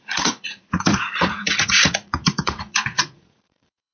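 Typing on a computer keyboard: a quick, uneven run of about a dozen keystrokes lasting some three seconds as a short command is typed in.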